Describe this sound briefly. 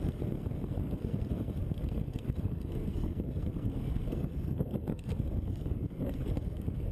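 Dirt bike riding along a sandy dirt track, heard from a camera mounted on the bike: a steady low rumble of engine and heavy wind buffeting on the microphone, with a few faint clicks.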